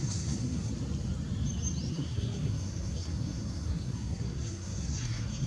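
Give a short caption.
Steady low outdoor rumble.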